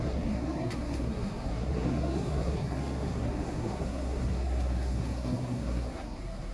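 Semi-truck diesel engine running under load, heard from inside the cab, while the driver downshifts the 18-speed manual transmission. The engine note grows louder about four and a half seconds in, then eases off.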